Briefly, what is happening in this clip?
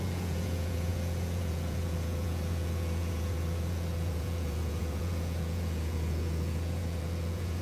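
Komatsu PC210 excavator's diesel engine running steadily under load, close at hand, as it tows a mired truck on a strap through mud.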